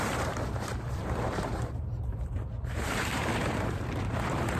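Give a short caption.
Tent fabric rustling in repeated swells as a collapsed tent is gathered up and folded on the ground.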